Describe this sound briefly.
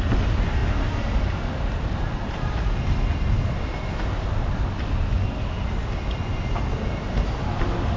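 Wind buffeting the microphone.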